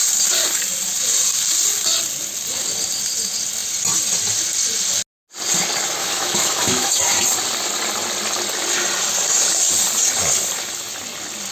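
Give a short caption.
Potato and spiny gourd curry with spices frying in oil in a pan, sizzling as it is stirred.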